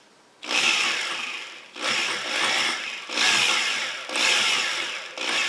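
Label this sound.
power drill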